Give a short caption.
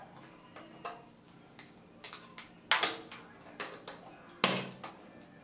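Flat screwdriver prying and scraping at a plastic light-switch cover plate to pop it off the wall.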